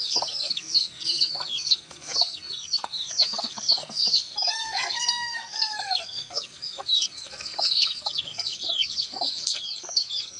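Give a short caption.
A brood of baby chicks peeping continuously: many overlapping high-pitched chirps.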